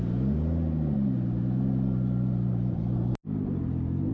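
Car engine running at low speed, its pitch rising and easing back down gently as the car rolls along. The sound cuts out completely for a split second about three and a half seconds in.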